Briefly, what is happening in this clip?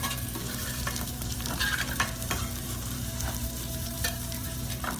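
Red snapper fillets sizzling as they pan-sear in hot oil in a stainless steel pan, with metal spatulas scraping and clicking against the pan as the fillets are turned over.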